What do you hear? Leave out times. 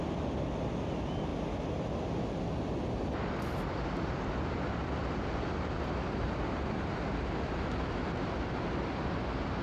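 Steady rushing noise.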